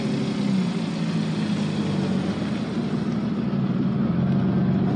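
A car engine idling: a steady low hum.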